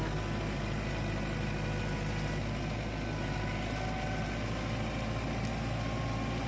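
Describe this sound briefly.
Kubota compact tractor's diesel engine running steadily, heard close up from the operator's seat, with a whine over it that shifts slightly in pitch now and then.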